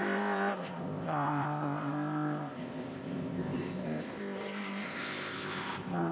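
Car engine revving hard on track, its pitch dropping and climbing again several times as the throttle is worked.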